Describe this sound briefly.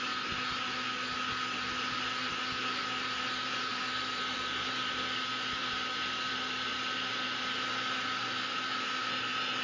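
Wagner hot air gun running steadily with a constant fan whine, blowing hot air to shrink heat-shrink tubing onto a crimped ring terminal on a jumper wire.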